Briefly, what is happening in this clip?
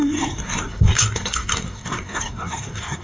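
Long steel wood screws being handled, set against one another and laid on a wooden board: scattered light clicks and taps.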